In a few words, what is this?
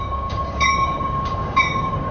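train bell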